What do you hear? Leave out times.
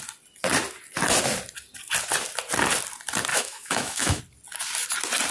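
Padded mailer envelope being cut with small scissors and pulled open.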